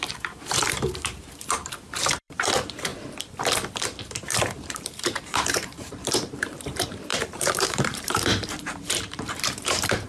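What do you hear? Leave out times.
Hands squishing and pressing very wet slime, making a dense, irregular run of sticky squelches, clicks and pops.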